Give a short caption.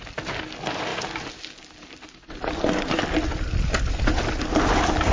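Mountain bike tyres crunching and clattering over loose rock and gravel on a descent, with rattling from the bike.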